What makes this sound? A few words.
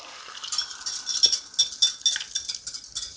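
whisk and bowl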